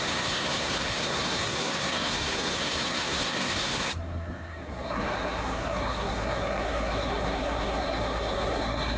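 A loud steady hiss cuts off about three and a half seconds in. The Ingersoll Rand P185WJD compressor's John Deere diesel engine then starts up and runs, with a steady high whine over its low running note, growing louder near the end.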